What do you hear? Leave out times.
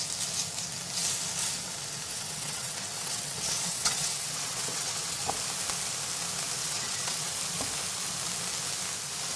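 Diced chicken breast and garlic sizzling in oil and butter in a non-stick frying pan, a steady frying hiss.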